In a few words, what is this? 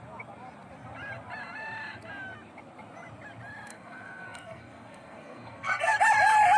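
rooster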